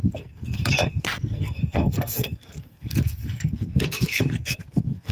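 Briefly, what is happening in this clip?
Irregular plastic and metal clicks and rattles as a windshield wiper blade is worked onto the J-hook of the wiper arm, with hands handling the blade close to the microphone.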